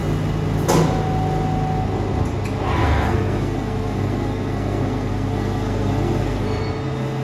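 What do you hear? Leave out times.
Horizon HT-30 three-knife book trimmer running: a steady motor hum with irregular sharp clunks and knocks from the machine cycling.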